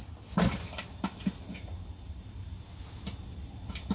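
A few sharp clicks and knocks of hand tools on a wooden workbench as pliers are put down and a utility knife is taken up to strip a thin wire. The loudest knock comes about half a second in, another near the end, with light ticks between.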